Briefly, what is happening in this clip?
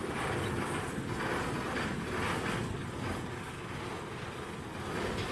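The engine of a small river ferry runs steadily, a continuous low rumble with some hiss above it, while the boat holds against the bank with its propeller turning.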